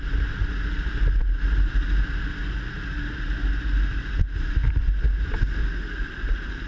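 Several go-kart engines idling together: a steady low rumble with a constant high whine above it.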